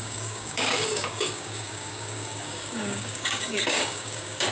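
Metal clanks of utensils against an opened aluminium pressure cooker: a sharp clank about a second in and another near four seconds, with a few lighter knocks between.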